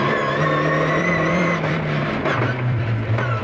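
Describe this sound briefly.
BMW rally car engine heard from inside the cabin at stage pace. The revs climb with quick steps at the gear changes, fall away, and climb again several times, with a high whine rising and falling along with the revs.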